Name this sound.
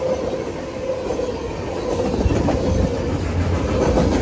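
train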